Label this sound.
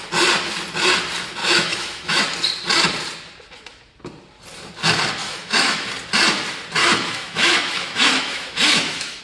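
handsaw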